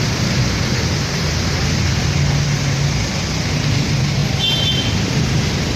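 Street traffic: vehicle engines running in slow-moving traffic with a steady low drone, and a brief high-pitched tone about four and a half seconds in.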